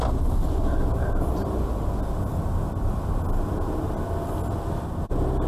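Car cabin noise while driving slowly: a steady low engine and road rumble, with a sharp click just after the start and a momentary drop-out about four and a half seconds in.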